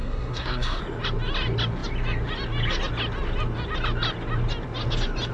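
Small cage finches, zebra finches and canaries, calling in an aviary: many short, high chirps overlapping throughout, over a low steady hum.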